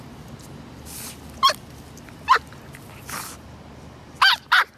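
Jack Russell Terrier puppy with its nose in a hole it is digging, giving short sharp whines and sniffs, about six in all, two close together near the end: frustrated, effortful digging.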